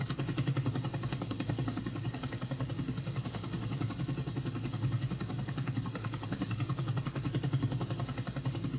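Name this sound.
drone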